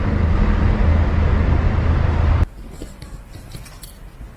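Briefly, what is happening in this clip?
Street traffic: a vehicle's engine running with a steady low hum under road noise.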